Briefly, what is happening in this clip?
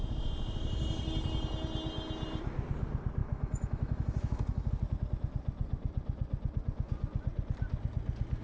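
Royal Enfield Classic 350's single-cylinder engine running under way at road speed, with an even, pulsing exhaust beat.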